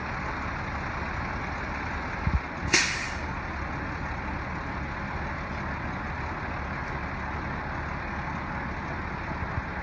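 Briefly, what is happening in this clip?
Crane truck's diesel engine running steadily.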